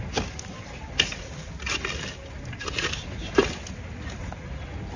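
Dry palm fronds and brush crunching as they are gathered and pushed onto a smouldering debris pile, with irregular sharp snaps about once a second.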